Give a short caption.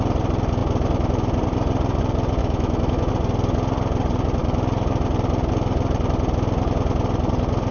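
Briggs & Stratton engine of a Mountfield SP480 Turbo petrol lawn mower running steadily at full throttle. It is chugging a bit, which the owner takes for a problem inside the carburettor, probably the diaphragm and gasket.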